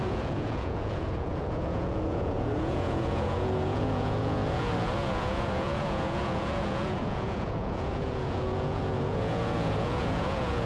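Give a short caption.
Dirt late model V8 race engine running hard.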